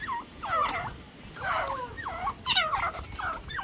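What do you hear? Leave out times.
Grey francolins calling.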